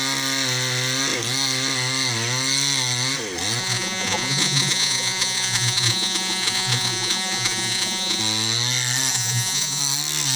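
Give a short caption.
Chainsaw running at high speed and cutting into a tree trunk at its base, its pitch dipping briefly several times as the chain bites into the wood.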